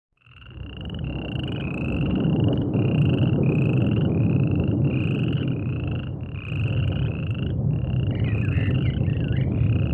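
Frogs calling in a regular series of short, slightly falling notes, about two a second, over a steady low rushing noise. The sound starts suddenly about half a second in, and a few curling chirps join near the end.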